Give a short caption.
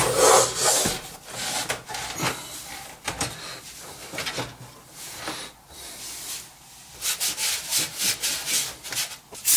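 Hands working inside a desktop PC case: scattered clicks and knocks of parts being handled.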